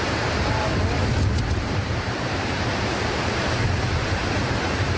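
Niagara Falls pouring over its brink: a steady rush of falling water, heaviest in the low end.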